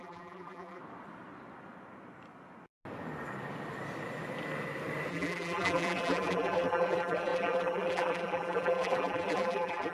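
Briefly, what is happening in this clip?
Two trains passing in turn. First, a GWR Class 165 diesel multiple unit.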